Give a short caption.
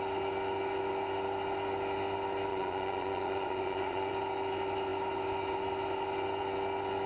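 Electric motor and pusher propeller of an X-UAV Talon RC plane running at steady throttle, heard through the onboard camera.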